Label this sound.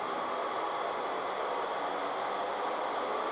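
rushing noise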